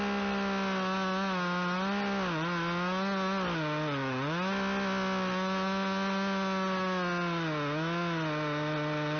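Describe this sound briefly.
Husqvarna 445 chainsaw's two-stroke engine running at full throttle while the chain cuts through a large log.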